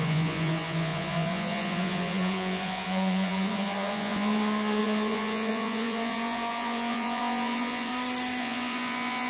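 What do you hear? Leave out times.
Inverter-driven screw air compressor running loaded: a steady motor whine with noise.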